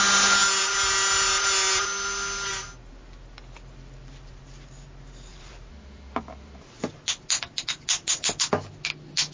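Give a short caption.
Grinding wheel running with a steady whine while the brazed tip of a steel ball-peen hammer head is ground against it.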